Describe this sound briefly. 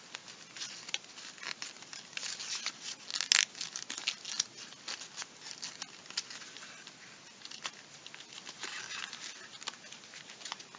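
Origami paper crinkling and rustling as fingers fold and press its flaps into the centre of a paper crane: faint, irregular crackles with short lulls.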